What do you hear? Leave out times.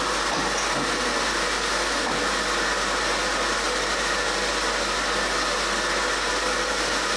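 Mushrooms sizzling in a cast-iron skillet: a steady frying hiss.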